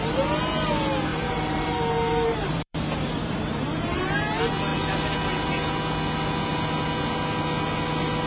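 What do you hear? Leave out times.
Forklift engine running under hydraulic load, its pitch rising and falling as the drum clamp grips, lifts and turns a steel drum.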